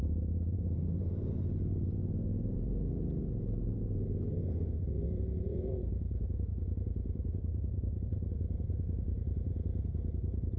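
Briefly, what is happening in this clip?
Polaris RZR side-by-side's engine heard from the cab at low trail speed, rising and falling in pitch several times as throttle is given and let off.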